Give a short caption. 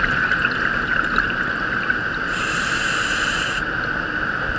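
Underwater, a scuba diver breathes through a regulator.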